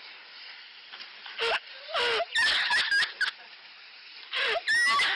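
Pressure-washer spray hissing steadily on wet concrete, broken twice, about one and a half and four and a half seconds in, by loud, distorting shrieking voices close to the microphone.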